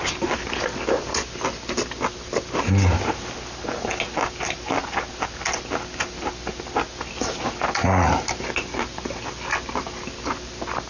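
Close-miked chewing of a mouthful of rice wrapped in a steamed pumpkin leaf with doenjang: soft wet mouth clicks and smacks throughout, with two short hums about three and eight seconds in.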